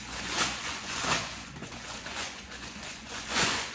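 Plastic mailer bag crinkling and rustling as it is handled and opened, with a few louder crinkles.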